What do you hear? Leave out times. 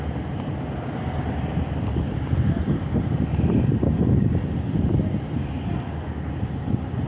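Crawler crane's diesel engine running steadily as it lowers a precast concrete bridge girder.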